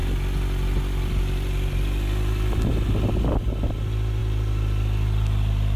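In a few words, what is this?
motorcycle engine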